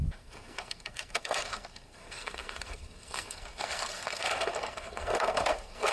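Thin black plastic seedling plug trays being handled and set down on dry grass: irregular crackling and clicking, with a sharp crack about five and a half seconds in.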